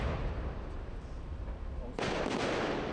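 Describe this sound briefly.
Aerial firework shells bursting.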